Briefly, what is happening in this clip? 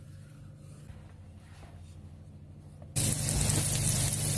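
Chinese chive pockets pan-frying in oil in an enamelled cast-iron pan.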